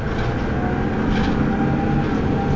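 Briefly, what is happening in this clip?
Mercedes-Benz Citaro city bus engine idling while the bus stands still, a steady hum.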